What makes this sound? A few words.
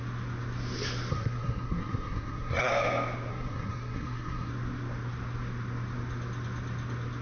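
room hum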